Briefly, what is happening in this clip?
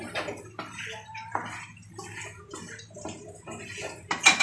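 Wooden spatula scraping and knocking against a large aluminium wok while stirring shrimp.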